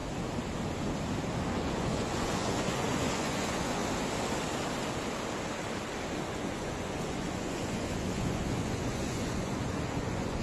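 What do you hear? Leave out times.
Ocean surf washing and breaking over rocky shore ledges and tide pools, rising and falling in slow swells, with wind buffeting the microphone.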